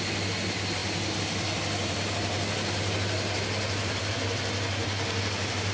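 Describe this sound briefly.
Belt-driven ABS plastic-flake washing machine running: the electric motor drives a V-belt and a large pulley that spin the agitator, churning plastic flakes in foamy water. The result is a steady hum under a constant rushing noise.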